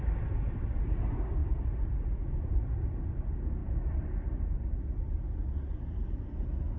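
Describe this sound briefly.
Boeing 747-400 freighter's four jet engines at takeoff thrust as it climbs away: a loud, deep rumble that slowly fades.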